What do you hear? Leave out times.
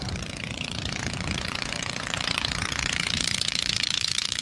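The Bristol Cherub air-cooled two-cylinder flat-twin engine and propeller of a Lincoln Sport biplane running at low taxiing power, a steady, rapid, even beat.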